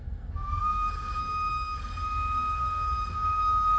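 Steam locomotive whistle blowing one long, steady note that starts about half a second in, sliding up slightly as it opens.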